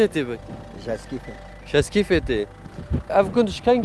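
Men talking in short phrases with brief pauses between them.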